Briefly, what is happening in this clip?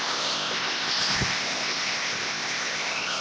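A small cascade of the Kintampo Waterfalls pouring onto rocks close by: a steady rush of falling water.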